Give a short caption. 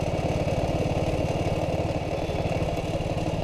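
1947 BSA B31's 350 cc single-cylinder four-stroke engine running steadily, its firing beating at an even, rapid pace.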